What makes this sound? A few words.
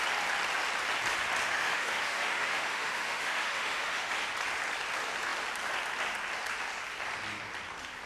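applause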